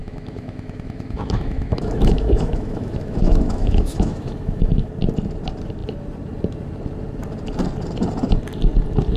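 Motorcycle tyres crunching over loose gravel on a dirt track, with irregular crackles and knocks from stones under the wheels and a low engine rumble beneath.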